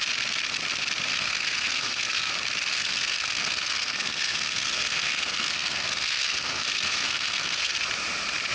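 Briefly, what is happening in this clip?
Motorcycle riding on, its engine running steadily under a strong hiss of wind and road noise.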